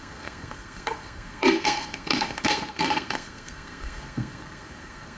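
Small hard plastic items handled on a tabletop: a single click, then a quick run of clicks and clatters about one and a half seconds in, and a few softer knocks near the end.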